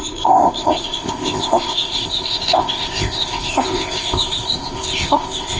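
Chicks peeping in a continuous high-pitched chatter, with a mother hen clucking low about once a second; one louder call comes about half a second in.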